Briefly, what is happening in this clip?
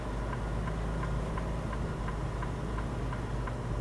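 Semi-truck diesel engine pulling at low speed.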